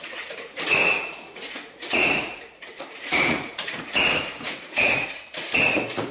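A giant plastic squeaky toy hammer striking a solid chocolate high-heel shoe about seven times, roughly once a second, with a short squeak after each blow as the chocolate cracks apart.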